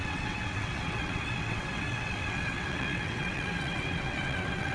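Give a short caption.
The motor of a Winnebago Vista 35B motorhome's slide-out room running as the room extends, a steady whine with several pitches at once.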